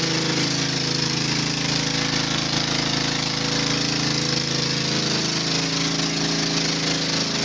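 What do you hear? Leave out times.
Pressure washer running steadily, with the hiss of water jets spraying onto concrete under a 15-inch rotary surface cleaner as it is pushed across the patio.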